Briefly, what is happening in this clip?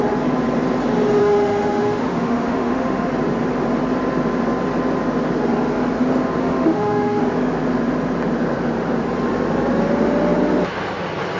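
Tractor engine running steadily.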